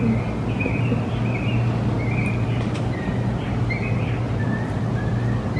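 A bird chirping over and over in short, sliding notes, a few a second, over a steady low hum.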